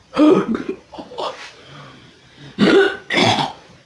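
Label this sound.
human voice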